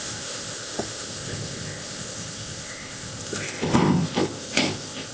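Vegetable Manchurian balls deep-frying in hot oil in a nonstick pan: a steady sizzle, with a few louder clatters about three and a half and four and a half seconds in.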